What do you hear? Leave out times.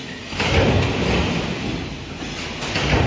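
Mechanical stamping press running continuously with an automatic transfer feeder.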